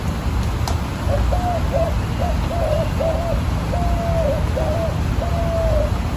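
A bird calling outdoors: a quick series of short, low, even-pitched notes starting about one and a half seconds in and running for some five seconds, over a steady low rumble.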